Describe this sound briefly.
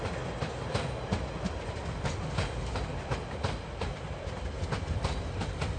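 TasRail freight train of empty log wagons and container wagons rolling slowly past with its brakes applied, the wheels rumbling and clacking over the rail joints.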